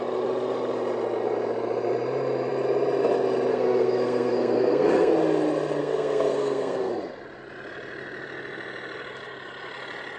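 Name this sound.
RC truck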